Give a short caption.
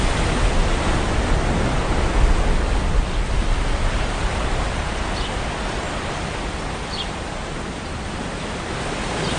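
Steady rushing noise of surf at the shore, with a few faint short ticks over it.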